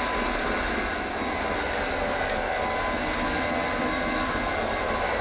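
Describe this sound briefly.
AirCraft PowerGlide cordless hard floor cleaner running steadily, its twin motor-driven microfibre pads spinning as it is pushed over the floor tiles.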